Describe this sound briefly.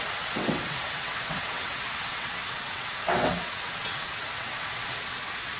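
Gram-flour sev deep-frying in hot oil in a shallow frying pan: a steady sizzle, with a few sharp clicks now and then.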